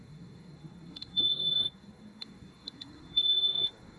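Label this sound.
radiation detector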